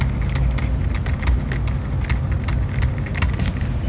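Light, irregular clicks and taps of a stylus writing on a tablet screen, over a steady low hum.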